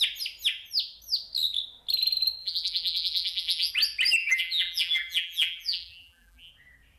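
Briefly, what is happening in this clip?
Male white-rumped shama (murai batu) singing: loud bouts of fast runs of repeated notes mixed with whistled phrases, broken by short pauses.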